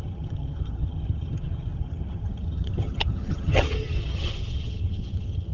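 A baitcasting rod and reel being cast: a sharp click about three seconds in, then a brief swish. The cast ends in a backlash. Low wind and water noise underneath.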